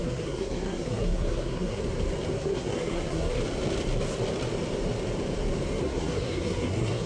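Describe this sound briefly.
Steady low rumble inside the cabin of a Chery Tiggo 7 Pro driving along a wet dirt forest track: tyre and road noise with the engine running.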